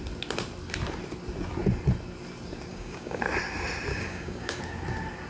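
Hands handling a cardboard Lego box. There are a few sharp clicks and taps, two dull thumps about one and a half seconds in, and a stretch of scraping and rustling as fingers pick at the box's edge.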